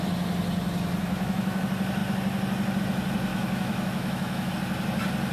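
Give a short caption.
Caterpillar D9N bulldozer's diesel engine running steadily.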